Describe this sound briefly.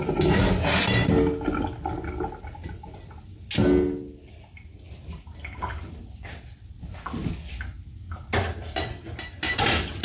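Kitchen tap running steadily into a stainless steel sink while hands wash under the stream.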